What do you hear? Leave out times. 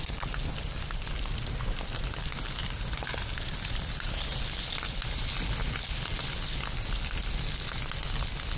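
Bonfire crackling: a steady low rumble of burning with scattered, irregular pops and snaps.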